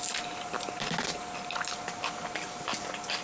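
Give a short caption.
Close-up eating sounds: chewing with scattered crisp clicks and crunches.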